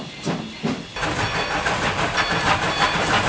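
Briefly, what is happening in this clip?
Steam locomotive chuffing and hissing steam.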